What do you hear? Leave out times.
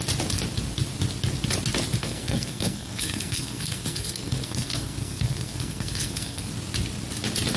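Hands patting and pressing pizza dough out on a foil-lined tray: faint, scattered light taps and crinkles from the aluminium foil.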